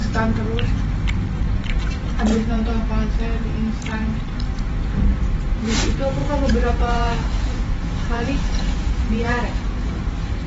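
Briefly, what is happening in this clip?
A person chewing a mouthful of spicy noodles, with short murmured hums between bites and a few sharp clicks. A steady low room hum runs beneath.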